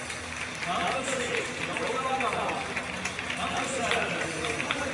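Stadium public-address announcer calling out players' numbers and names over the loudspeakers, the voice echoing around the stands, over steady scattered clapping from the crowd.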